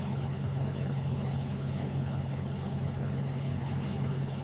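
A steady low mechanical hum with an even rushing noise over it, unchanging throughout.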